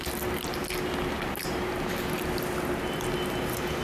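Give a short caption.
Eating sounds: a plastic fork clicking and scraping in a paper tray of spaghetti, with biting and chewing, over a steady background hum.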